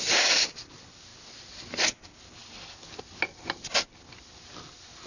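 A short hiss of air as a tire pressure gauge's chuck is pressed onto a compact tractor's front tire valve stem, then a second sharp, brief hiss a little over a second later, followed by a few light clicks as the gauge is handled.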